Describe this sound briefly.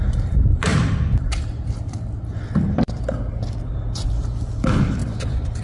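Basketball thudding on an outdoor hard court and off the hoop during shooting practice.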